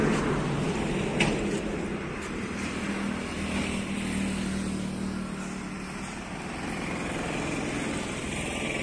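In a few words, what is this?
road traffic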